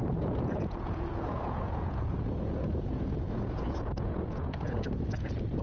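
Steady wind buffeting on the microphone of a moving bicycle, mixed with tyre rumble on pavement; it eases slightly about a second in.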